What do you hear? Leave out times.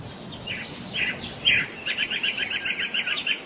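Outdoor ambience of birds chirping and calling.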